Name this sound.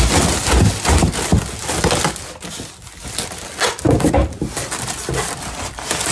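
cardboard box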